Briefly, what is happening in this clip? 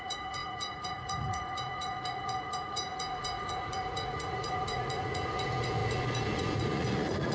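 Level-crossing warning bells ringing in a fast, steady series of strikes while an NS InterCity train passes over the crossing.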